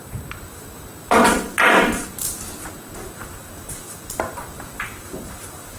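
Two sharp clacks of billiard balls about half a second apart, the second louder, each with a short ringing tail. A few faint knocks follow later.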